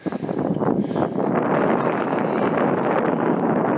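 Wind buffeting the microphone while cycling: a loud, steady rush that starts abruptly.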